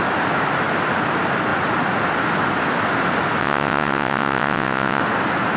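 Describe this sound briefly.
Floodwater of the swollen Godavari River rushing and churning over submerged steps and shrines: a steady, loud rush of water.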